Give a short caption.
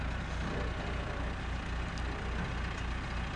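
John Deere backhoe loader's diesel engine running under load as the machine, stuck in mud, works to free itself.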